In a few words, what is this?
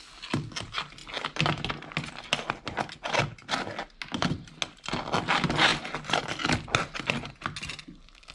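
kitchen tongs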